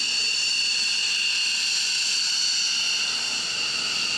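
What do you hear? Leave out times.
F-15E Strike Eagle's twin jet engines running at taxi power.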